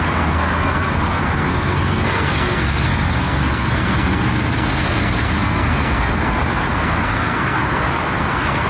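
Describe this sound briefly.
Steady road traffic: cars and buses driving past, with a low engine rumble under the tyre and traffic noise.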